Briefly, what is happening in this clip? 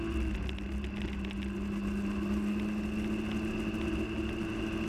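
Rotax Max 125cc two-stroke kart engine at racing speed, revs climbing on each straight and dropping as it brakes for the corners, several times over. A steady high whine runs through it.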